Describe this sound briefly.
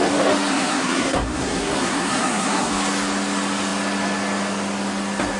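Numatic Hetty tub vacuum cleaner running with a steady motor hum as its floor tool is pushed over a laminate floor.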